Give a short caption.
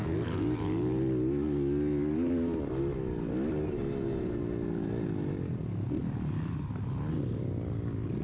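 A 1996 Honda XR100R's four-stroke single-cylinder engine, heard from on the bike while racing on a dirt track, revving up and dropping back again and again.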